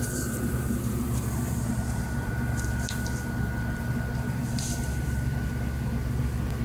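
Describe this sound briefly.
A steady low hum with a thin high whine above it.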